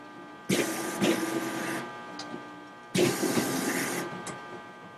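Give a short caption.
Ricoh inkjet printer printing a nozzle check test pattern.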